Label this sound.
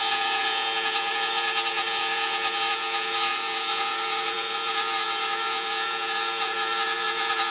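rotary tool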